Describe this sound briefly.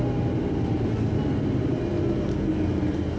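Iveco Crossway LE Euro 6 city bus standing at a stop with its diesel engine idling steadily.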